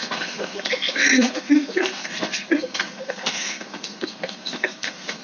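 Scattered soft clicks and knocks from people moving and handling things close to the microphone, with brief stifled snickers and a short breathy burst about a second in.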